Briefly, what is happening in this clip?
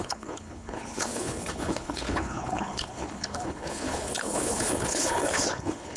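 Close-up eating sounds of several people eating noodles and steamed momo dumplings: slurping, chewing and biting, with chopsticks clicking against plates.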